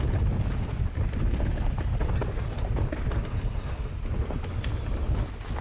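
Wind buffeting the microphone on a fast mountain-bike descent, with the Fezzari La Sal Peak 2.0's tyres rolling over a dirt trail. Scattered clicks and knocks from the bike and trail run underneath, a couple of sharper ones near the end.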